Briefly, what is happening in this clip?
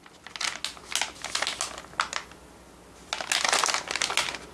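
Foil-lined plastic snack pouch crinkling in the hands as it is picked up and opened. The crinkling comes in repeated bursts with short pauses between them.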